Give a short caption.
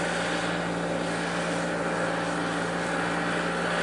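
Engine of a small ride-on tandem road roller (MUC-300) running at a steady speed as the roller drives over turf, an even hum with a strong low note.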